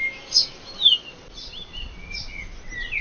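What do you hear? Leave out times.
Several small songbirds chirping and whistling, with short rising and falling notes overlapping one another.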